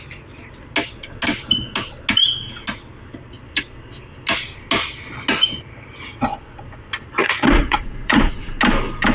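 Irregular clicks and knocks of hands handling a heavy metal-and-acrylic manufacturing test fixture, some with a short metallic ring. About seven and a half seconds in comes a denser run of knocks over a low rumble as the fixture is swung over on its pivot.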